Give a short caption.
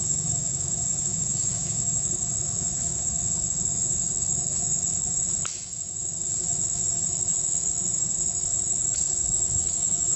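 Steady high-pitched insect drone over a low rumble.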